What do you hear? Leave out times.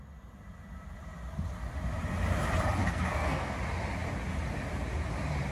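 East Midlands Railway Class 222 Meridian diesel multiple unit passing at speed.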